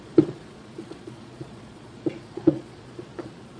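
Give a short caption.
Irregular sharp pops and crackles of hot fat and juices spitting from a whole chicken roasting in a vertical countertop rotisserie oven and dripping into its drip tray, over a faint steady hiss.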